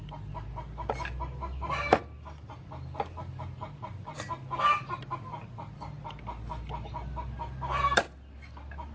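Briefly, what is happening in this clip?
Hens clucking over and over, broken by several sharp, irregularly spaced knife chops as chicken is cut up on a board.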